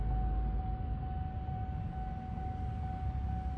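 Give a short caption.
Railway level-crossing warning alarm sounding one steady high tone without a break, over the low rumble of waiting motorcycles and road traffic while the crossing is closed for an approaching train.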